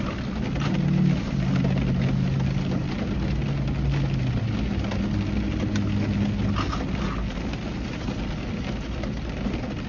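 Steady low hum and hiss inside a car's cabin, with a few faint clicks about five and a half and six and a half seconds in.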